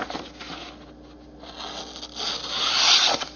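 Factory-edge D2 steel blade of a Ganzo Firebird FH41 folding knife slicing through a sheet of paper, the paper hissing and rustling as it is cut. The cut is loudest about two and a half seconds in.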